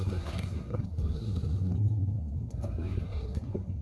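Close chewing and mouth sounds of a person eating fast food, with many small clicks and smacks, over a steady low hum.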